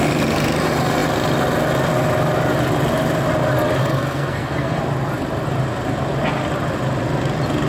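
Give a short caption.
Go-kart engines running as several karts drive around the track, a steady engine drone throughout.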